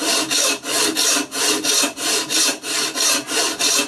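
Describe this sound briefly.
Hand frame saw with a thin tensioned blade cutting a block of hard wood.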